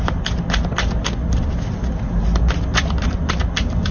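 A deck of tarot cards being shuffled by hand: a run of short, sharp card flicks and snaps, coming in two bunches, in the first second and again around three seconds in.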